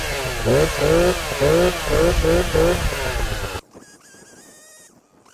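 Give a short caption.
Echo CS-590 two-stroke chainsaw running and being revved.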